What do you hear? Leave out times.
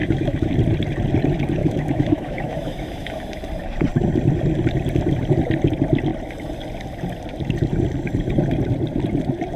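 Scuba diver's breathing heard underwater.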